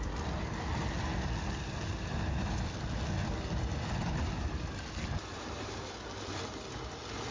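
A large sculpture of glued matchsticks burning fiercely: a steady rush of flame with dense crackling from the match heads, easing off about five seconds in.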